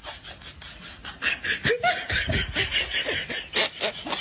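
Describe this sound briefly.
A person laughing in a long run of quick repeated laughs.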